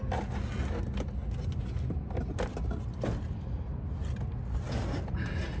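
A solar attic fan's sheet-metal ring and mounting brackets handled and held up against a screened wooden vent: several light metallic clicks and scrapes, the sharpest a little past halfway, over a low steady hum.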